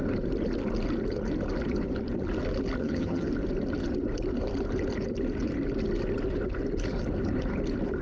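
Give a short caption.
Underwater recording beside a boat hull: a steady, loud rush of water with a low hum and a few steady tones from the boat. Faint high whistles from the dolphins glide up and down now and then.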